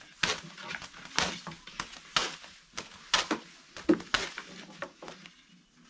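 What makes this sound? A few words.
rolling pin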